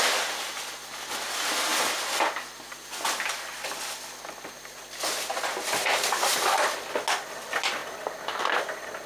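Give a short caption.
Irregular clinks, knocks and clatter of dishes and utensils being handled, over a Bosch Logixx washing machine's drum turning wet laundry in its rinse, with soft swishes of water and a faint steady hum.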